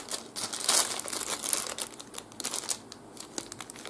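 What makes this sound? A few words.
plastic bag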